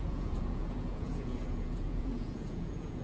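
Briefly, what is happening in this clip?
Hiroden city bus on the move.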